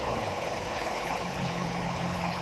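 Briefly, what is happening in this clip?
A motor running steadily with an even, droning hum.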